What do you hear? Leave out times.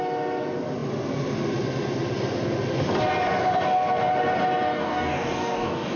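Freight train horn at a grade crossing: two blasts.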